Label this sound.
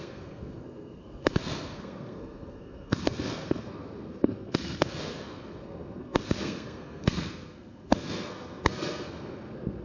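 fireworks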